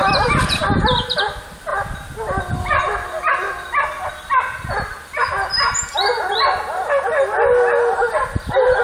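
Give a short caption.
A pack of Porcelaine hounds and a beagle baying in full cry, many short calls overlapping in a continuous chorus: hounds giving tongue on a wild boar's scent.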